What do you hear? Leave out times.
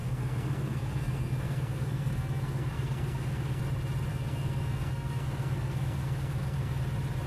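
Ford Tri-Motor's radial engines running, heard from inside the cabin while the plane rolls along the ground.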